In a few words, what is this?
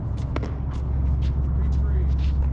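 hum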